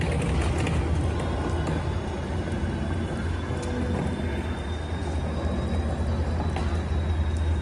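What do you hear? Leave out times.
Outdoor ambience in steady rain: a constant low rumble under an even hiss of rain.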